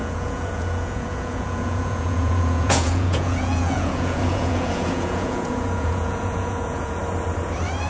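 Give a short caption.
Versalift bucket truck's hydraulic boom lowering with the truck running: a steady low hum with a faint higher whine.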